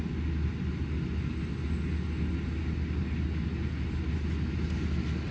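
Combine harvester running steadily as it cuts across the field, heard from a distance as an even low rumble.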